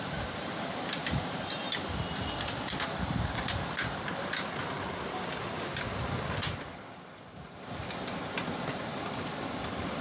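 Scattered sharp clicks and knocks of the hard plastic parts of an opened Epson L130 printer's chassis being handled and pressed into place, with a louder knock about two thirds of the way in, over a steady background hiss.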